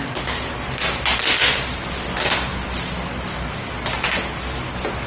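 Packaging being handled and opened: irregular rustling and crinkling, in short bursts with a longer spell between about a half and one and a half seconds in.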